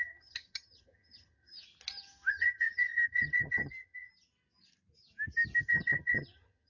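Male Asian pied starling singing: three bursts of rapid, repeated whistled notes mixed with clicks, with short pauses between them. The longest run comes in the middle.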